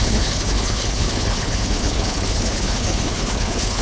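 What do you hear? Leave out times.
Motorcycle engine running at low speed in slow-moving traffic, picked up by the bike-mounted camera's microphone.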